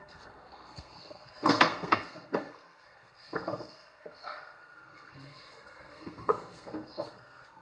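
Knocks and clatters of carved wooden mandir panels being handled and fitted together during assembly. A cluster of loud knocks comes about two seconds in, followed by scattered lighter knocks.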